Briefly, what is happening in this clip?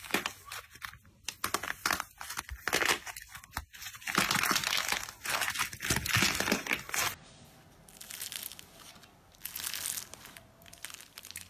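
Slime and clay ASMR handling sounds in three parts. First, the dried crust of a clay heart cracking and crinkling under the fingers.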